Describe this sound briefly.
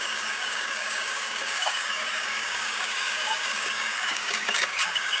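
Handheld butane torch on a gas canister, burning with a steady hiss as its flame chars the face of a wooden board.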